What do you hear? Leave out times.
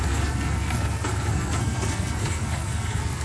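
Heavy diesel earthmoving machinery running and working, a continuous deep engine rumble with dense mechanical noise.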